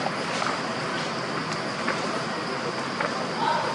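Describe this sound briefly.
Outdoor ambience of a steady, high, even insect drone, with scattered faint clicks and ticks throughout.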